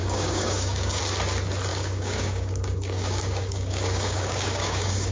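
Plastic packaging crinkling and rustling as it is handled and pulled open, with a sharp click right at the start.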